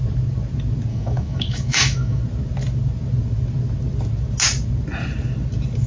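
Scissors snipping at the plastic shrink-wrap on a Blu-ray case: two sharp snips about two and a half seconds apart, the second followed by faint crinkling of the wrap.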